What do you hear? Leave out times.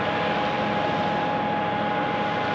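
EMD 567 diesel locomotive engines running steadily as they work to restart a stalled train on a steep grade.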